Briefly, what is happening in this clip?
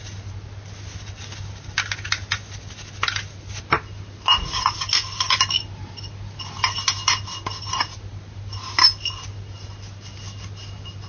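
Brush bristles scrubbing coffee grounds off the parts of a taken-apart Porlex Mini hand coffee grinder.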